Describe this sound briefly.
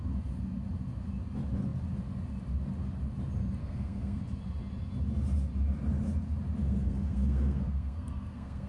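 Tram running on its rails, heard from inside the passenger cabin.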